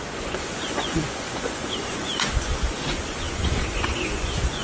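Outdoor ambience of an insect buzzing and short, faint bird chirps, with one sharp click about two and a half seconds in.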